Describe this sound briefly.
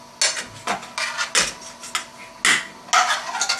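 Cutlery clinking and scraping against plates and dishes.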